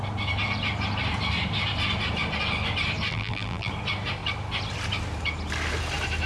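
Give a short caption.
Water running from a garden hose into a pan in a livestock pen, in several spells.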